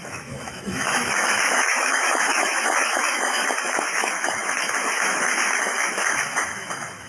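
Audience applauding, a dense patter of many hands clapping that starts about half a second in and dies away near the end.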